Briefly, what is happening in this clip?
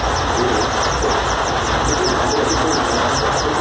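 Songbird nestlings begging in the nest cup.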